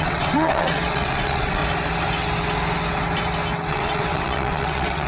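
Small motor of a handmade mini model tractor running steadily with an even hum. A brief voice-like call sounds about half a second in.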